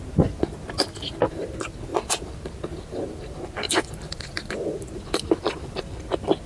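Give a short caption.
Close-miked eating of grilled chicken and rice: chewing and biting, with irregular sharp clicks and crunches from the mouth.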